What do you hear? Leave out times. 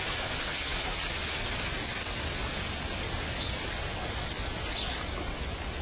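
Outdoor ambience.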